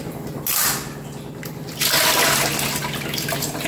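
Milk pouring from a plastic milk packet into a large metal pot of milk: a splashing pour starts about halfway through and slowly tapers off. A short sharp noise comes just before it, less than a second in.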